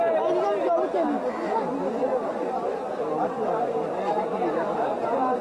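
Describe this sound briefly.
Steady chatter of many voices talking at once, none standing out clearly.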